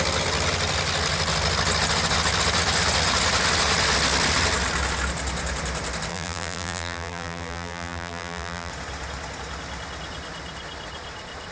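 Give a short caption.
Many vintage Zetor tractors' diesel engines running together in a loud, knocking chorus.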